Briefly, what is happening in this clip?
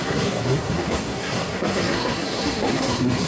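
Train running on the track, heard from an open coach door: a steady rumble of wheels with many sharp clickety-clack knocks over rail joints and points, and a few brief high wheel squeals.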